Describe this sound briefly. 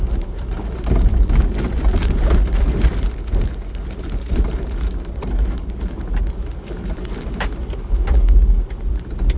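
Jeep Wrangler driving on a gravel road: engine running and tyres crunching over gravel, with scattered small clicks and a heavy low rumble that rises and falls.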